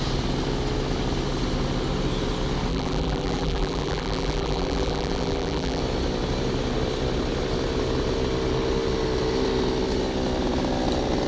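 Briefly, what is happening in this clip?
Engine running steadily, most likely the fire engine powering its aerial platform.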